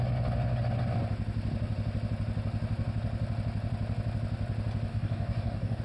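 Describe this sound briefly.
Small off-road vehicle engine, most likely an ATV's, running steadily with its note shifting in steps with the throttle.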